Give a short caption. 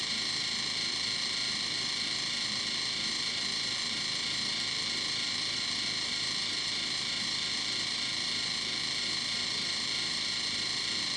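Miele WMV960 front-loading washing machine running with a loud, steady mechanical noise and a high whine, which the owner takes for a spin and vibration fault.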